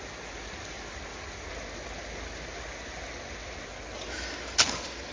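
Steady outdoor background noise with a single sharp click near the end.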